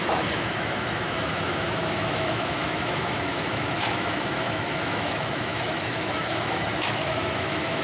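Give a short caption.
Workshop machinery running steadily: a continuous mechanical drone with a faint whine from the metal-forming press used to draw steel oil filter canisters. A few light clicks and clinks sound now and then.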